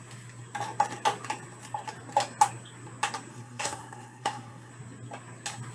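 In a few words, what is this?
plastic cups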